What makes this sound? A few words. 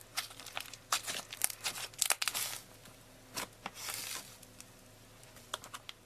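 slime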